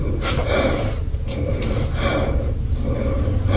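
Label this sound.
breathing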